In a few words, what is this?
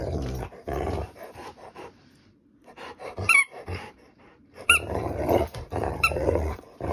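dog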